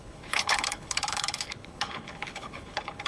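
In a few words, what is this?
ratchet wrench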